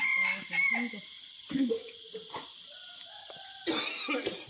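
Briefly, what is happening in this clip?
Chickens in the yard, with a rooster crowing and hens clucking, over a steady high-pitched chorus of insects, and a woman's voice talking on and off.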